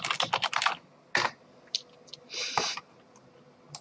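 Computer keyboard typing: a quick run of keystrokes for about a second, then a single louder key press. A short hiss follows near the three-second mark, and a few faint clicks come near the end.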